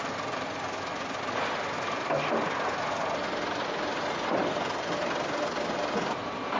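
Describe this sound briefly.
Hot-forging line for crawler-track links running with a steady machinery din, broken by sharp metal clanks.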